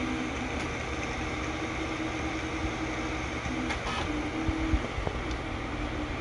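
Tronxy X5SA 3D printer printing, its stepper motors on 2209 drivers giving a low whine whose pitch changes and cuts in and out with each move, over the steady hiss of its cooling fans. A few light ticks and thumps come about two-thirds of the way through.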